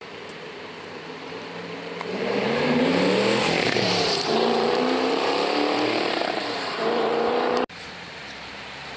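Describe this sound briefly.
Sports car engines revving hard as the cars accelerate away, one after another. Each pitch climbs and drops through the gear changes, and one pass switches abruptly to the next.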